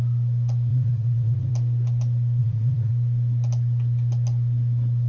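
Scattered clicks of a computer mouse and keyboard, about nine, some in quick pairs, as a spreadsheet is formatted. A steady low electrical hum runs under them and is the loudest sound.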